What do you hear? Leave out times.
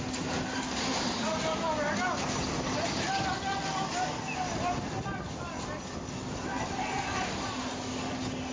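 Bolt roller coaster cars running along their steel track.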